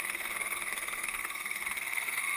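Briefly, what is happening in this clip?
Helicopter holding a hover overhead during a long-line operation: a steady engine and rotor noise that does not change.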